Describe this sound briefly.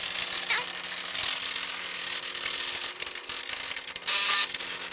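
Typewriter typing fast: a dense, rapid run of key strikes over a steady low hum.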